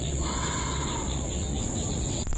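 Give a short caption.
Steady high-pitched drone of insects over a low outdoor rumble.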